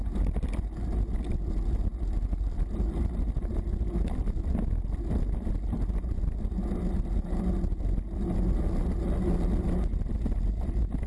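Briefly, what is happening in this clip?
Mountain bike ridden fast over a bumpy dirt forest track, heard through the rider's camera: a loud, constant low rumble of wind and road buffeting on the microphone.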